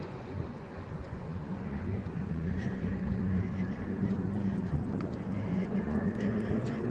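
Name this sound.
engine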